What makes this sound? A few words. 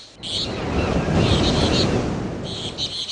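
birds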